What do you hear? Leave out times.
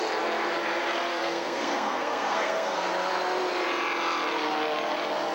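A pack of stock cars racing around a short oval track, with many engines running hard at once. Several engine pitches are layered in a loud, steady drone that never lets up.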